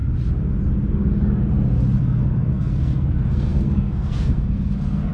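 1955 Scammell Explorer's 10.7-litre six-cylinder diesel engine idling steadily.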